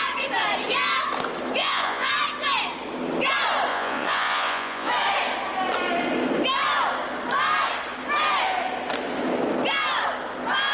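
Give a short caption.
Cheerleaders shouting a rhythmic chanted cheer.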